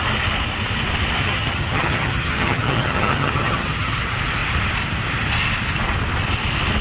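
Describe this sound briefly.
Rushing air of a skydiving freefall buffeting the camera's microphone: a loud, steady rush with a heavy low rumble.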